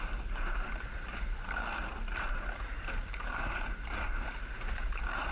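Eight-oared racing shell rowed at race pace: water rushing along the hull and oars, swelling with each stroke about every second and three-quarters, with faint knocks from the oars and rigging.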